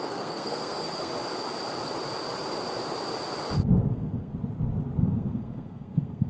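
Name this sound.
falling water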